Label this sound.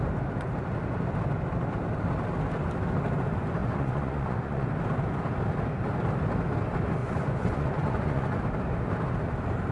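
car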